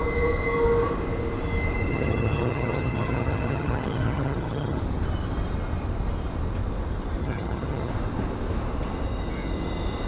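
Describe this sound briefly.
Double-stack intermodal freight cars rolling past on curved track: a steady low rumble of steel wheels on rail, with thin, high wheel squeals that come and go.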